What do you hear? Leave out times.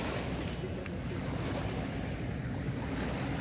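Small lake waves lapping and breaking on a sandy shore, with steady wind rumbling on the microphone.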